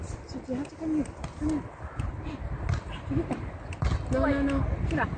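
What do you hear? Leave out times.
A beach volleyball struck by players' hands and forearms during a rally: three sharp slaps.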